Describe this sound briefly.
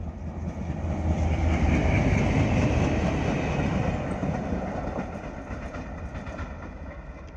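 Diesel locomotive pair at the head of an Indian Railways freight train sounding its multi-tone horn.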